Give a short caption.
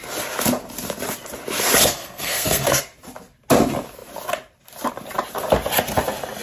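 A box of fishing-line spools being pulled out and handled: irregular rustling and scraping with a few sharp knocks.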